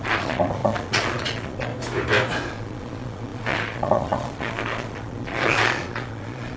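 A weightlifter's sharp, forceful breaths in and out through a set of heavy barbell back squats, one every second or so, over a steady low hum.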